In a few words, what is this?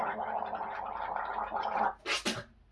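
gargling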